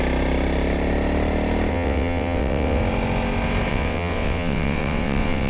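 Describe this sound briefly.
Honda CRF300L's single-cylinder engine running while the bike is ridden, heard from the rider's seat. Its pitch rises and falls as it speeds up and eases off.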